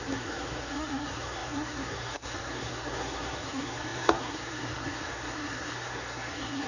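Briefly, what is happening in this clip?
Electric stand mixer running with its dough hook in the bowl, kneading a stiff enriched dough as eggs are added.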